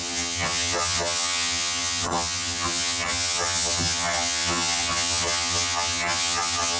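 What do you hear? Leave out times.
Chopped garlic, onion and ginger sizzling in hot oil in a nonstick wok while a wooden spoon stirs them.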